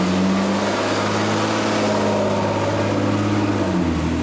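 Delivery truck engine idling, a loud, steady running that shifts slightly about four seconds in.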